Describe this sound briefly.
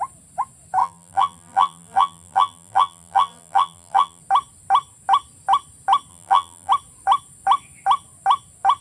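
Water cock calling.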